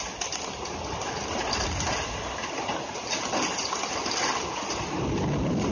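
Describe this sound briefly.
Rain drumming hard on a metal window ledge and on the body of the phone, a dense clatter of drop hits.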